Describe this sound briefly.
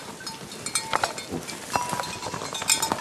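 A herd of goats on the move through dry brush and rocks.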